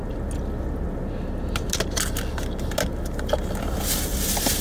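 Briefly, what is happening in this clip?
A person eating: chewing with many small clicks and scrapes over a steady low hum.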